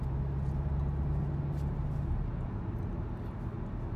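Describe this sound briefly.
Steady low road and engine rumble inside a moving car's cabin.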